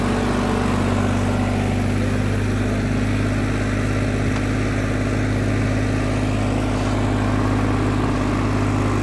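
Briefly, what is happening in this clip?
Sonalika DI 35 tractor's diesel engine running steadily under heavy load as it pulls a 17-disc harrow through the soil.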